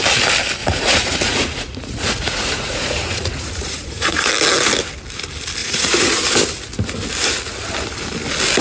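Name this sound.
plastic wrap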